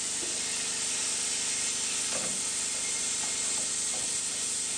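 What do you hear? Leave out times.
Compressed air hissing steadily from a valve seat and guide machine's air float while the workhead is slid into position over a valve guide.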